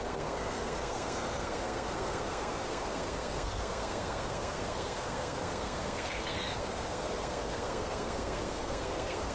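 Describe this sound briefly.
Riverside morning ambience: a steady even hiss, with short faint bird chirps scattered through it.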